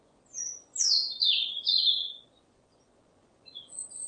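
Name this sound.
songbird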